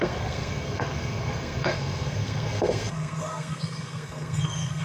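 Four light clinks, about a second apart, over a steady low background hum.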